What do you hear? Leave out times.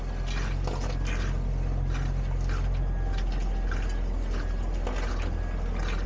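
Water spraying and splashing from a burst water pipe, a continuous rush with many small splashes, over a steady low hum.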